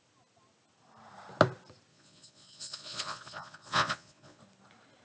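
Pages of a book being turned by hand: paper rustling and crinkling, with a sharp tap about one and a half seconds in and a second spell of rustling around three and a half seconds in.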